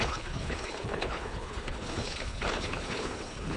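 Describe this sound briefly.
Mountain bike riding fast down a dirt trail: tyres rolling over dirt with wind rushing across the camera microphone, and frequent sharp clatters and knocks as the bike rattles over bumps.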